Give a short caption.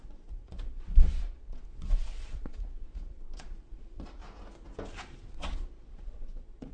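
Paper and cardstock being handled on a cutting mat: scattered rustles, taps and light knocks.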